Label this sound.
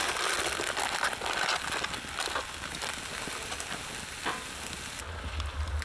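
food pouring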